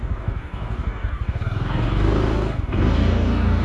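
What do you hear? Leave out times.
Honda Super Cub C125's single-cylinder engine and exhaust running on the move. The note falls away as the bike slows.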